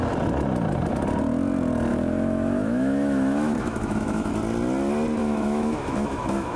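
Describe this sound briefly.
Dirt bike engine revving up and down again and again as the rider works the throttle on a climbing singletrack trail.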